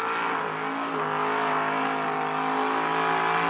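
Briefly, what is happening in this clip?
Burnout car's engine held at high revs, its pitch dipping and climbing back several times as the throttle is worked, with the rear tyres spinning and smoking on the pad.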